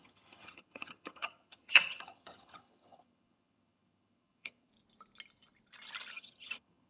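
Milk being measured into a measuring cup: small clinks and drips of the cup and liquid, with one sharp clink about one and a half seconds in, and a short splashy pour of milk near the end.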